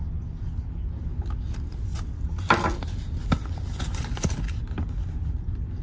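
Folded paper insert leaflet being handled and unfolded: a sharp crackle of paper nearly two and a half seconds in, then light rustling and a few small clicks.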